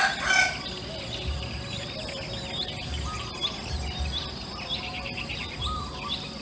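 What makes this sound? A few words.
rooster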